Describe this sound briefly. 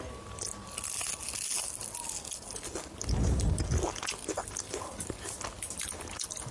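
Close-miked chewing of puri, chicken curry and yellow rice, with many small wet mouth clicks throughout.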